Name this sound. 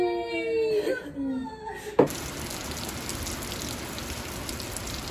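rain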